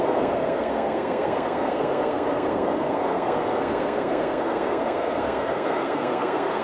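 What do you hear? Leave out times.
Freight train hauled by a DB class 151 electric locomotive passing close by.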